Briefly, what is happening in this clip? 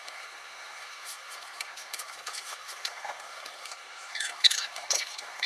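Spatula scraping chocolate frosting out of a glass mixing bowl and spreading it on a cake: short, squeaky scrapes at irregular intervals, with quiet pauses between them.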